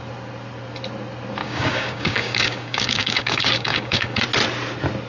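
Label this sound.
typing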